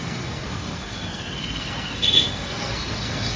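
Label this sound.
bird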